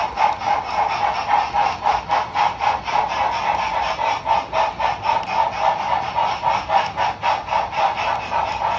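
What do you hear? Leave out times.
Wheels of a large-scale model passenger train rolling past on the track, giving a rapid, even clicking as they cross the rail joints, over a steady hum.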